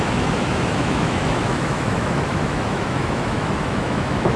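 Steady rushing of fast creek water churning through whitewater rapids.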